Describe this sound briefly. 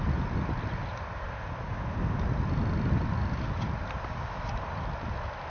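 Open-field ambience.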